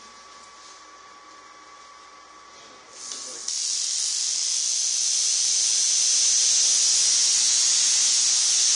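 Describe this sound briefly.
Homemade Tesla coil firing.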